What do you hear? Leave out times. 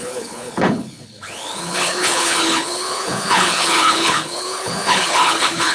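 Hand-held power tool shaping a wooden hurley blank in about six long passes. Its motor pitch rises and sags over each pass as it bites into the wood.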